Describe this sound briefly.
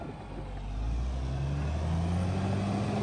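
Caterpillar D6R XL bulldozer's diesel engine running steadily under load.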